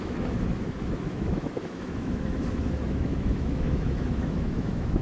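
Diesel engines of several hydraulic excavators at work, a steady low rumble, with wind buffeting the microphone and a faint knock or two.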